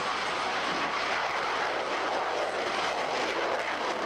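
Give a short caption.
Military jet flying past.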